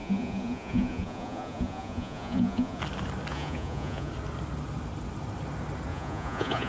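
Crickets chirping in the evening, a steady high pulsing trill that grows louder about two and a half seconds in, with a few faint rustles near the end.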